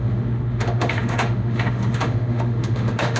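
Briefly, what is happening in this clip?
Spatula spreading whipped cream over graham crackers in a disposable aluminium foil pan, giving scattered light clicks and crinkles of the foil, over a steady low hum.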